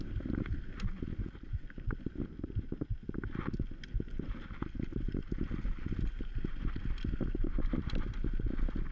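Mountain bike ridden fast over a bumpy dirt trail: heavy wind rumble on the microphone mixed with a constant stream of knocks and rattles from the bike jolting over the ground.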